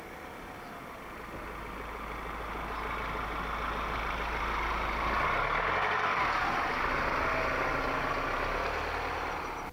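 Ford Ranger Raptor pickup driving past over sand, engine and tyres. The sound grows steadily louder as the truck approaches, is loudest as it passes about five and a half seconds in, then eases off and cuts off suddenly near the end.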